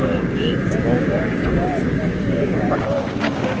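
Several voices talking indistinctly and overlapping over a steady low rumble, with a few short clicks near the end.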